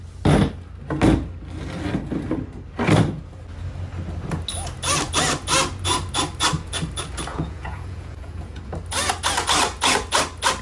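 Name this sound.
cordless drill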